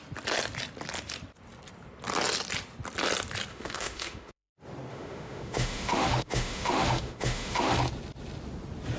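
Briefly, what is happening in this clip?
Slime being squeezed and kneaded by hand in a bowl, making dense wet clicking and popping.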